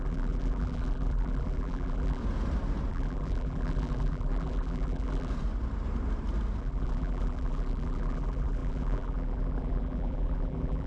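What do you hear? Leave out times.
Steady low rumble of a car's engine and tyres on wet road, heard from inside the cabin while driving.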